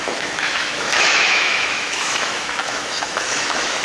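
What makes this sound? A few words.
ice skates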